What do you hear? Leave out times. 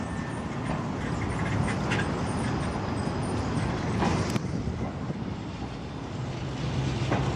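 Trams running past on street track: a steady rumble of wheels on the rails, with a few brief high-pitched squeals.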